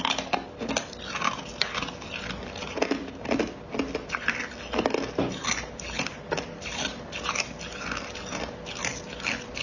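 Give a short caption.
Hard ice being bitten and chewed close to the microphone.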